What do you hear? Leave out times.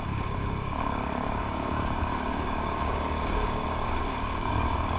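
Motorcycle being ridden at a steady pace: the engine running with a constant rushing noise of wind and road over it.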